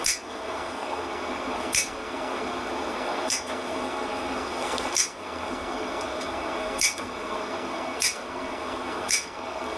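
Small hand wire cutters snipping through chicken wire: seven sharp snips, one every second or two, as the loops along the cut edge are clipped one after another.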